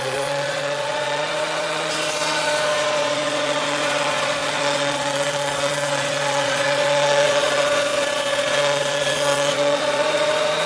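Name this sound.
planer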